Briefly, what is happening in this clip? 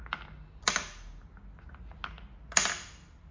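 Solid linden-wood balls dropped one at a time into small wooden cups.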